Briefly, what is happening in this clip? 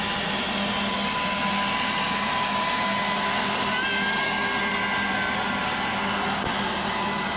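Small handheld electric leaf blower running steadily, a whirring noise with a fixed high motor whine.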